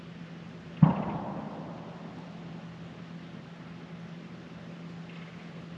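A single sharp knock about half a second in, fading away over about half a second, against a steady hiss of wind noise and a faint low hum.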